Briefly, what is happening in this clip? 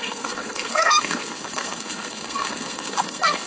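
Birds calling outdoors.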